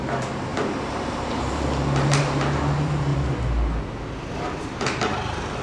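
Thin laser-cut wooden lamp ribs scraping as they are pushed into the notches of a wooden hub ring, with a few sharp clicks as pieces snap fully into place.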